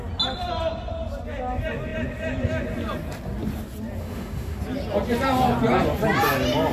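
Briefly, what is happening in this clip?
Voices shouting and calling across an outdoor football pitch, too far off to make out words.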